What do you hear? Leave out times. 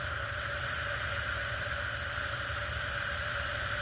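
Kitfox IV floatplane's engine and propeller running steadily in level flight, heard from a camera mounted outside the airframe behind the propeller.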